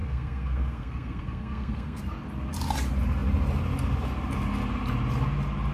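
Close-up chewing of a mouthful of food while a hand squeezes and mixes water-soaked rice (panta bhat) in a steel bowl, with wet squishing. A short sharp noise about two and a half seconds in.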